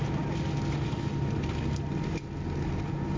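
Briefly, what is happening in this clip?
Cabin noise of an Airbus A320-212 taxiing, heard from inside the cabin: the steady hum of its CFM56 engines, with a few constant whining tones over it.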